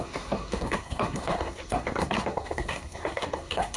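Stirring stick clicking and scraping against the sides and bottom of a plastic tub while acrylic paint is mixed: a steady run of quick, irregular light taps.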